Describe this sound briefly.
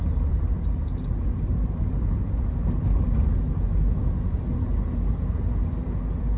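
Steady low rumble of a car on the move: road and engine noise.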